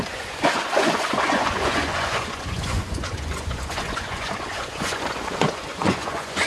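Water trickling and splashing, with scattered knocks and rustles, as weed is pulled by hand from the propeller of a tilted-up outboard motor; the motor is not running.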